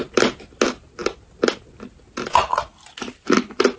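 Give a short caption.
A lump of white chalk being chewed close to a clip-on microphone.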